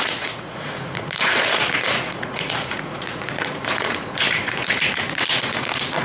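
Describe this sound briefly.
Plastic food package crinkling and rustling as it is handled and emptied over a bowl, in irregular bursts.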